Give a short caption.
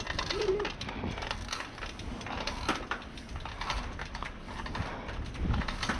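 Bicycle riding noise: wind rumbling on the camera's microphone while riding, with tyre noise on asphalt and frequent rattling clicks.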